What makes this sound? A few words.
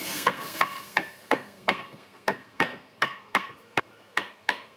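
woodworking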